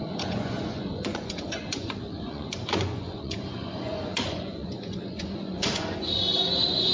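A few sharp clicks of computer keys being typed, over a steady background hiss. A faint high whine sets in near the end.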